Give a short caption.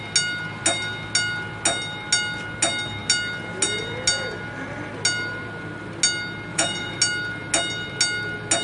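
Level crossing warning bell ringing as the crossing activates.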